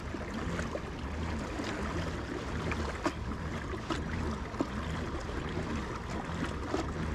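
Pedal-drive kayak under way: the pedal drive churns in a steady low rhythm while water washes along the hull, with scattered light clicks.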